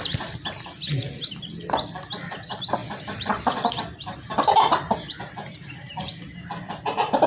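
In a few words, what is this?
hen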